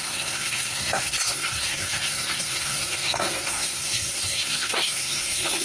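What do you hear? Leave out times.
Sliced tomatoes and whole spices sizzling in hot oil in a stone-coated non-stick pan over high heat, a steady hiss. A few short taps and scrapes of a spatula against the pan come as they are stirred.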